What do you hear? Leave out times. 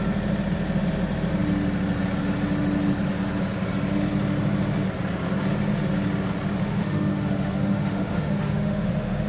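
Kioti NX6010 compact tractor's diesel engine running steadily as the tractor crawls over a rocky creek bed.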